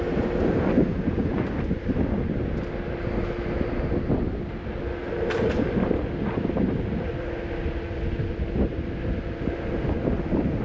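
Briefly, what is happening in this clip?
Wind buffeting the microphone and road rumble while riding a Lime electric rental scooter, with a steady hum running through and a few sharp knocks.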